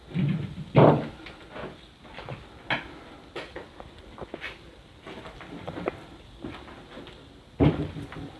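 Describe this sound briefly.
Footsteps crunching over rubble and loose boards, with scattered knocks and a few louder thumps.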